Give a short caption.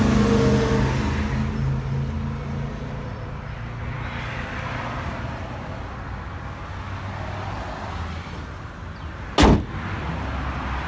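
2011 Ford F-250's 6.7-litre Power Stroke turbo-diesel V8 idling steadily under the open hood.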